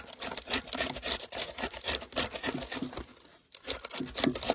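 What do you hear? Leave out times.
Birch bark being scraped and shredded into tinder with a blade: dry rasping and tearing strokes.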